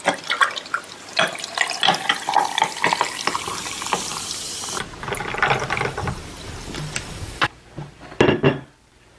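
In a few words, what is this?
soda pouring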